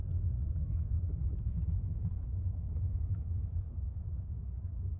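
Steady low rumble of a moving Toyota car, heard from inside the cabin.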